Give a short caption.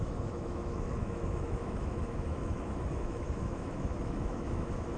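Wind rushing over a GoPro microphone while a mountain bike rolls along a paved road: a steady noise, heaviest in the low end, with no sudden events.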